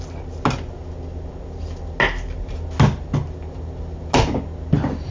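Trading cards and packs being handled on a desk: about six sharp snaps and taps at irregular intervals, over a low steady hum.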